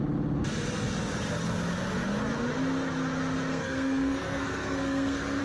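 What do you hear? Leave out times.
Ford Mustang doing a burnout, its engine revving up and down over spinning tyres.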